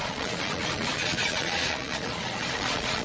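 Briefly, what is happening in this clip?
YAMASU mini pressure washer spraying: the steady hiss of its water jet over a motorcycle, with the pump's steady tone underneath. The spray gets louder and hissier for a moment several times as the jet is moved over the bike.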